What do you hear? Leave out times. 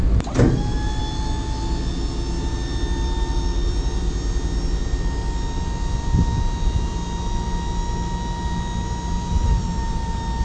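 The tipper body's electric hydraulic pump running to raise the tipping bed of a Ford Transit tipper truck.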